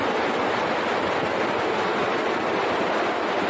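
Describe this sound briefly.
Steady rush of flowing stream water.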